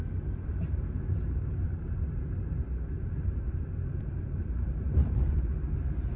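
Low, steady road and engine rumble heard from inside a moving car's cabin, with a brief thump about five seconds in. Near the end an oncoming van swishes past.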